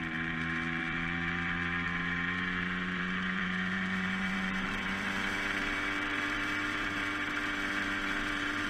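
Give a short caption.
A vehicle's engine runs at a steady speed while driving, with a constant pitched note over rushing road noise.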